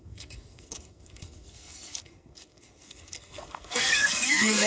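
A plastic suction pipe plunged into a burrow in wet sand under shallow water and worked, sucking up water and sand with a loud slurping gurgle for about a second near the end. Faint scrapes and small splashes come before it.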